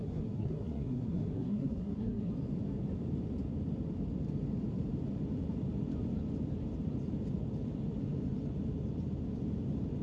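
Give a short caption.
Cabin noise inside an Airbus A321 in flight: the engines and rushing air make a loud, deep, even roar that does not change.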